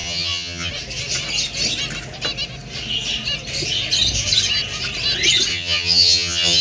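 A flock of zebra finches calling all at once: many short, nasal, beeping calls overlapping into a constant chatter that grows louder in the second half.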